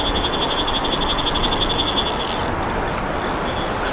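Fly reel's click-pawl drag ratcheting in a fast, even run of clicks while a rainbow trout is on the line; the clicking stops a little over halfway through, with a few faint clicks after. A steady rush of river water lies underneath.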